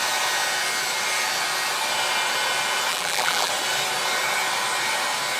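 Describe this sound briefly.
Helen of Troy 1.5-inch hot-air styling brush running steadily, its fan blowing a constant whirring rush of air as it is twirled through a beard.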